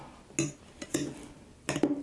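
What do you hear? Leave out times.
A fork clicking and scraping against a dish while cheesecake is cut and scooped: irregular clusters of sharp clicks with short quiet gaps.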